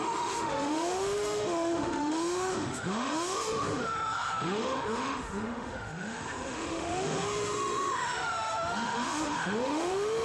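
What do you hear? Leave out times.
Drift cars sliding under full throttle, engines revving up and down again and again over a continuous screech of spinning, sliding tyres.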